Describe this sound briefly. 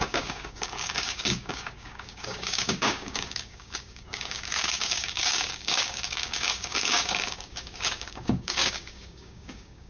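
Foil trading-card pack being crinkled and torn open by hand, with a cardboard box being handled.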